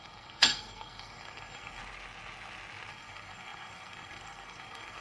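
Chopped tomato, onion, corn and huitlacoche sizzling in an enamel pot over a low flame while being stirred with a plastic spoon. There is one sharp knock a little under half a second in, and the sizzle grows a little stronger after it.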